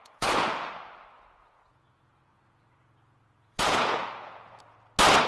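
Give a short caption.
Glock 19 Gen 5 9mm pistol fired in slow, evenly spaced shots.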